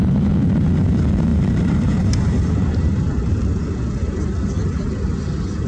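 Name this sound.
jet airliner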